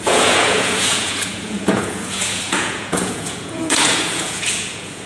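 A few sharp taps and knocks, the loudest about four seconds in, over a rustling hiss in the first half.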